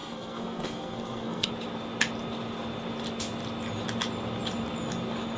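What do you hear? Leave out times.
Eating with the fingers from a steel plate: scattered light clicks and clinks, about eight of them, over a steady low hum.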